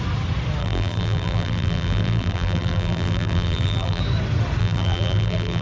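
Motorbikes running on a village street, heard as a steady low rumble, with faint voices in the background.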